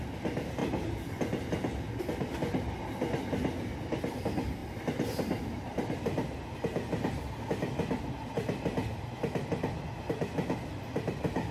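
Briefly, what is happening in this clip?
Long freight train of open wagons passing close by at speed: a steady rumble with the wheels clattering in repeated clusters of clicks over the rail joints.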